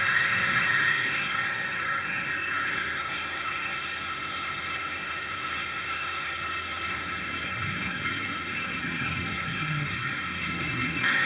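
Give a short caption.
Small benchtop CNC mill cutting acetal plastic with a 1/4-inch two-flute carbide end mill, its spindle at 2500 rpm giving a steady high whine.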